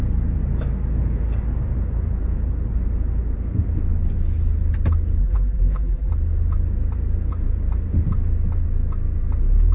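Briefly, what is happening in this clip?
Car driving on city streets, heard from inside: a steady low rumble of engine and tyres.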